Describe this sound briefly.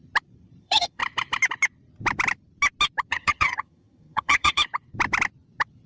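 Recorded lure call of mandar rails, adults and chicks together.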